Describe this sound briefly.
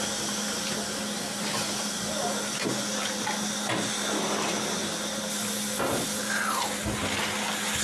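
Busy dentist office ambience: a steady hum and high-pitched whine of dental equipment under scattered clicks and clatter of instruments.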